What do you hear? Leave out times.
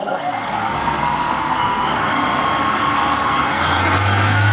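3D-printed jet engine, a ducted fan spun by a brushless drone motor, whining and blowing air.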